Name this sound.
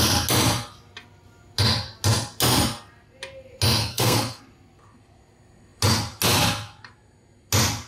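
metal parts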